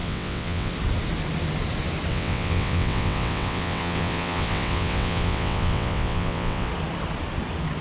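Running water, a steady rushing hiss that swells in the middle and eases toward the end, over a low steady hum.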